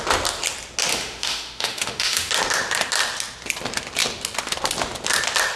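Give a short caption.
A dense, irregular run of sharp taps and clicks with a few dull thumps, played by a chamber ensemble.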